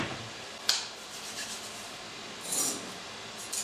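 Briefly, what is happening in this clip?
Kitchenware being handled: four short clinks and knocks of utensils and dishes.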